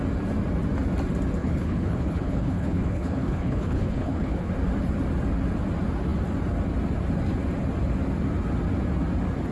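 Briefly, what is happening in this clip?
Steady low rumble and hum of a New York subway train standing at the platform with its doors open.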